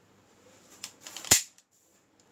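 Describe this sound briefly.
Plastic Walther P38 replica gas lighter being worked by hand.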